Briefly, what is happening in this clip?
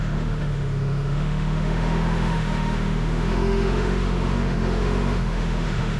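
Polaris RZR 1000 four-seat side-by-side's twin-cylinder engine running under way, heard from on board. Its pitch rises and falls with the throttle.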